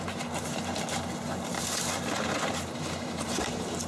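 Bubble wrap around a lamp tube rustling as it is handled, with a few light clicks, over a steady low hum.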